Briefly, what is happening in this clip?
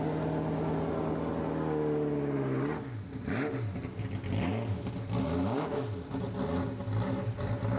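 Ferrari F40 LM's twin-turbo V8 revved hard again and again, the engine note climbing and dropping in quick blips.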